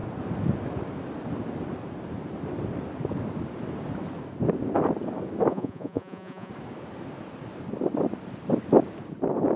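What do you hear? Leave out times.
Wind blowing on the camera microphone: a steady rushing.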